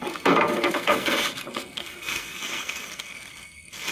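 Pebbles dropped by hand into a clear plastic tub holding water: a sharp splash and clink about half a second in, then the water and stones settling and fading over the next couple of seconds.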